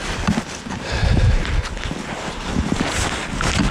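Boots crunching through snow and dry brush in irregular footsteps, with a few sharp knocks, the loudest near the end.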